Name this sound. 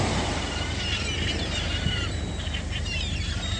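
waves and gulls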